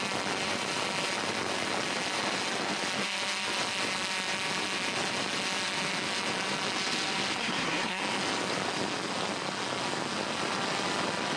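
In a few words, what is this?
motor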